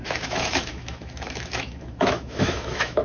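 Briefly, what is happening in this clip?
Thin clear plastic bag crinkling and rustling as it is handled and pulled off a potted plant.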